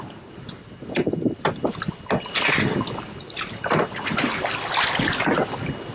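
Water slapping and sloshing against the side of a small boat's hull, in irregular splashes, with sharp knocks on the boat.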